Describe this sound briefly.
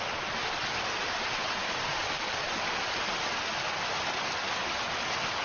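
A forest stream running with a steady rushing sound.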